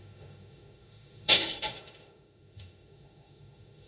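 Metal clanks as a wire steaming rack is set down into a stainless steel steamer pot: a sharp, ringing clank about one and a half seconds in, then a lighter one just after. At the very end comes another sharp knock as the bowl meets the rack.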